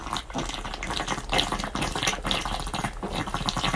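A person chugging a drink straight from a can: a run of quick, irregular gulps with liquid gurgling in the can.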